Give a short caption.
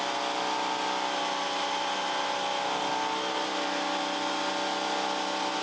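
Vacuum cleaner motor running steadily.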